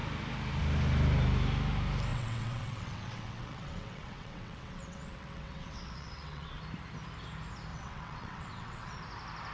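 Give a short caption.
Road traffic passing one vehicle at a time, each pass swelling up and fading away.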